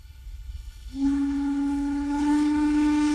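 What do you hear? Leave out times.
Norfolk & Western 475, a 4-8-0 steam locomotive, blowing its steam whistle over the low rumble of the running train. The whistle sounds a pattern of long blasts and short toots, each long blast sliding up slightly in pitch as it opens, and ends with a quick run of short toots.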